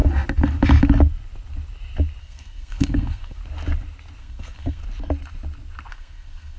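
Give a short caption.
Footsteps crunching through snow, with clothing rustling against the microphone under a low rumble of wind or handling noise.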